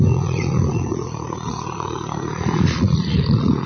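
Wind buffeting the microphone: a low, uneven rumble with gusty thuds that bunch up near the end.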